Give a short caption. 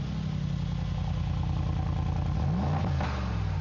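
Brabus-modified 2020 Mercedes-AMG G63's 4.0-litre twin-turbo V8 cold-started in Sport+ mode.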